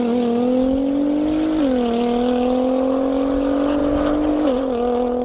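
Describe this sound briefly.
Nissan GT-R Spec V's 3.8-litre twin-turbo V6, breathing through a titanium exhaust and upgraded Y-pipe, accelerating hard through the gears.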